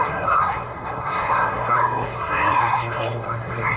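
Several children's voices calling and chattering at once across a youth baseball field, none of it clear speech, over a faint steady low hum.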